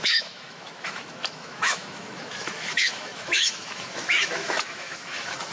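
Infant macaque giving about six short, shrill distress squeals, roughly a second apart, while an adult macaque grabs and drags it.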